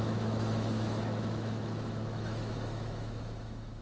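Light propeller aircraft's engine droning steadily as heard from inside the cabin: a low, even hum over rushing noise that fades out near the end.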